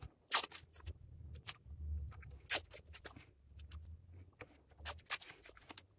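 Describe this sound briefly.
Masking tape being pulled off its roll and torn into short strips, a run of brief rasping rips with pauses between.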